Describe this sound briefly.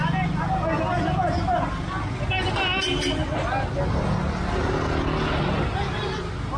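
A vehicle engine running steadily in street traffic, with people talking over it.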